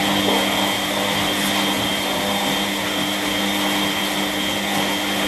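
Front-loading washing machines running mid-wash: a steady motor hum with a faint high whine.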